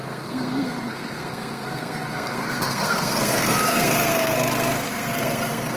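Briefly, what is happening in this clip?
Go-kart engines running as the karts lap the track.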